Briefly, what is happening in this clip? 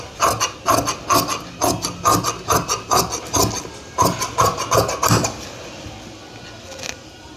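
Large tailor's shears cutting through fabric.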